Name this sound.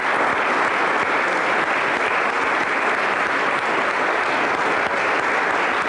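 applause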